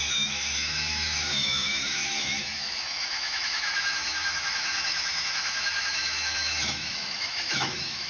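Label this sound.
angle grinder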